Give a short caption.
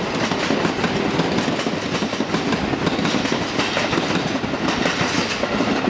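Seibu 2000 series electric train passing at speed, its wheels clattering over the rail joints above a steady rolling rumble.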